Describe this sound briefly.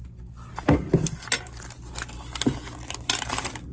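A series of light clicks, taps and rustles of small objects being handled and set down, over a low steady hum.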